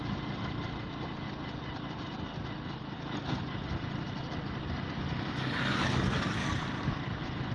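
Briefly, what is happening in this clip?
Vehicle engine running steadily while driving along a road.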